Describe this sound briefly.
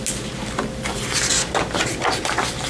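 Pages of a hardcover picture book being turned by hand: a few short papery swishes and rustles.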